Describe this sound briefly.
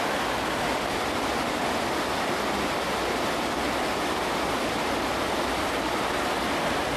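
Creek water rushing and rippling over a shallow rocky bed, a steady, even babble.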